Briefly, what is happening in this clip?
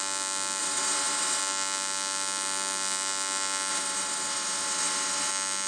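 AC TIG welding arc on aluminium alloy, buzzing steadily as a bead is laid with filler rod.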